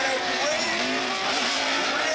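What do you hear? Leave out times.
Two drift cars sliding sideways in tandem, engines revving with notes rising and falling as the throttle is worked, over a steady hiss of tires squealing and spinning.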